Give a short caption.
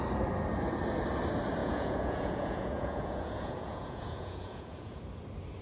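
An aircraft passing by.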